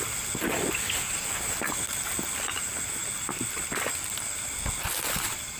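Footsteps and rustling through leaves and brush while clambering down a slope: scattered snaps and crackles, with a louder brushing rush about four and a half seconds in. Insects chirr steadily at a high pitch underneath.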